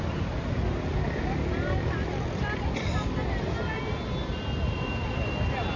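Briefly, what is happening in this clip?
Car horns toot repeatedly in stalled traffic, with voices.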